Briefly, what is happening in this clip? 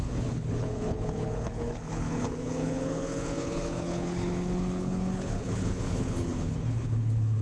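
High-compression naturally aspirated 2.0-litre four-cylinder Miata engine with individual throttle bodies, heard from inside the car at speed on track: revs climb repeatedly and drop back at shifts and under braking, over a constant rush of wind and road noise.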